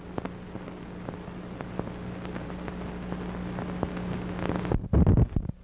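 Hiss and a low steady hum from a blank stretch of old analogue tape, with scattered faint clicks, then a loud burst of crackling pops about five seconds in.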